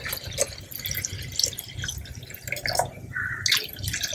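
Fermented waste decomposer liquid poured from a bucket through a plastic strainer into a plastic tub, trickling and dripping faintly.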